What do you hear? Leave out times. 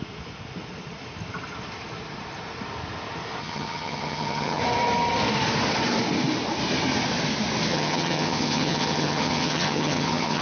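The 16316 Kochuveli–Mysuru Express passes close by on the adjacent track, heard from the open doorway of another moving train.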